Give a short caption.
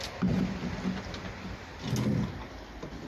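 Handling noises as a plastic electric bilge pump is fitted into a boat's bilge.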